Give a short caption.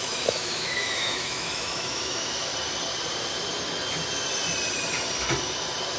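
A motor running steadily with a whirring whine whose pitch drifts slowly down and back up. A few sharp clicks sound over it.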